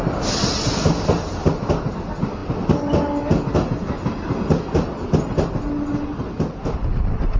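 Indian Railways express passenger coaches rolling past along a station platform as the train arrives, their wheels clattering over the rail joints in an irregular run of clicks over a steady rumble. Two brief tones sound about three and six seconds in.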